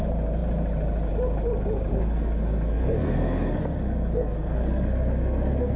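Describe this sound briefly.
Mahindra Scorpio SUV engine running with a steady low rumble as the vehicle turns around on a rough dirt road.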